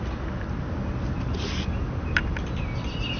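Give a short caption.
Small birds chirping several times over a steady low rumble, with a few sharp clicks.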